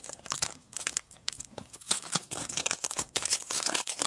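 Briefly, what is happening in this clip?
Wrapper of a 2011 Select AFL Champions trading card pack being torn open and crinkled by hand.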